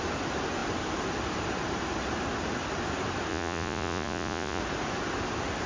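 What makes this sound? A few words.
rain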